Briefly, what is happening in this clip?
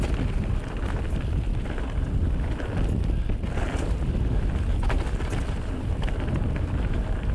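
Wind rushing over the microphone and the rumble and rattle of a full-suspension Giant Trance Advanced mountain bike riding fast down a dirt trail, with scattered knocks from bumps.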